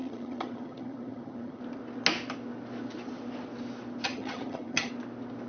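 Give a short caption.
Plastic screen bezel of a Dell XPS L501X laptop being pried off the display lid by hand: irregular sharp clicks and snaps as its retaining clips pop loose.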